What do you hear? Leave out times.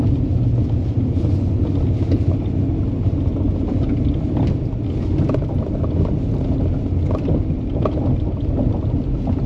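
Vehicle engine running steadily on a rough dirt trail, with scattered knocks and rattles from the bumps.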